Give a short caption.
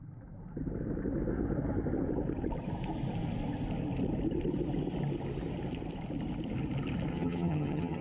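Muffled underwater sound heard through a dive camera.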